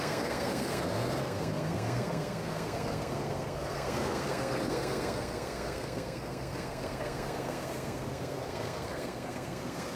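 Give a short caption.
Surf churning and wind around a sport boat pinned against jetty rocks.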